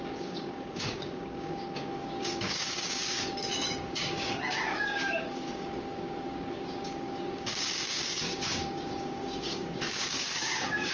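Stick (arc) welder tack-welding steel grill bars: about four short crackling bursts of roughly a second each, over a faint steady hum.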